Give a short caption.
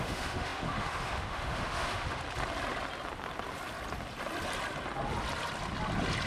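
Floodwater sloshing and splashing as someone wades through it, with wind buffeting the microphone as a low rumble.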